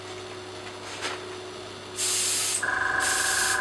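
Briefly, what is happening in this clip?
Dual-action airbrush hissing in spells as it sprays acrylic paint onto fabric, the trigger pressed and released.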